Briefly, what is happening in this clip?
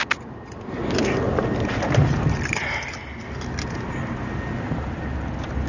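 Car keys jangling on a key ring, with clicks of handling, as the key is put into the ignition switch of a 1971 Toyota Celica.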